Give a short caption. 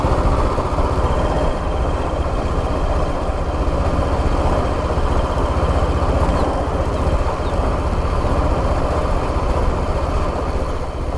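Motorcycle engine running steadily as the bike rides along at low speed.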